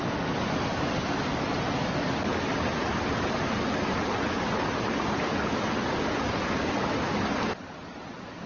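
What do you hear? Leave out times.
Rushing water of a forest stream and waterfall, a steady even rush.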